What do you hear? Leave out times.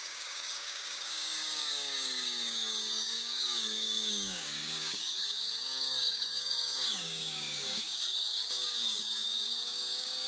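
Angle grinder cutting 12 mm fibre-cement board. The motor's pitch repeatedly sags and recovers as the disc bites into the board and eases off, over a continuous high hiss of the cut.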